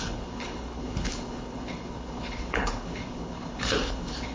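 Knife cutting a large sweet onion into wedges on a cutting board: a few sharp knocks of the blade meeting the board, the clearest about two and a half and four seconds in.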